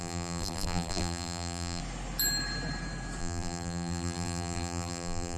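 JCB 3DX backhoe loader's diesel engine running steadily as the backhoe works in the water. A few short metal clanks come about half a second in, and a sharp clank about two seconds in rings briefly.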